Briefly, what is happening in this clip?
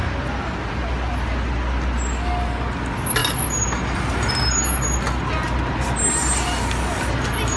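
Street traffic rumbling steadily, with voices in the background and a few sharp knocks from spray cans and metal lids being handled and set down on the painting table.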